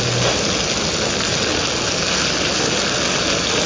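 Flour-coated liver pieces sizzling steadily in hot oil in a frying pan, with tongs turning them over.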